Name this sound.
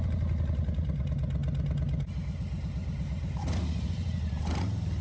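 motorcycle engine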